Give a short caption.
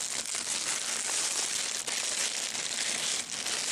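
Clear plastic wrapping crinkling as it is handled and pulled off a speaker subwoofer.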